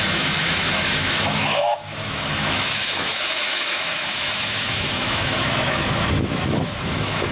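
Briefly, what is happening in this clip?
Small saddle-tank steam locomotive moving slowly along the track with a steady hiss of steam.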